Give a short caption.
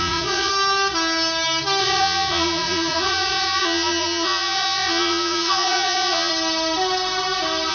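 Truck horns sounding continuously in an alternating two-tone pattern, several horn notes layered, over a low truck engine running.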